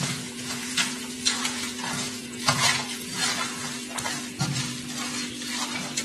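Hands rubbing and squishing wet grated onion into pieces of half-boiled chicken in a metal bowl: irregular wet rubbing strokes, one or two a second. A steady low hum runs underneath.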